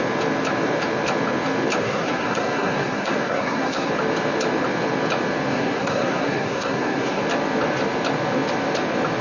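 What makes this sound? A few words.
space heater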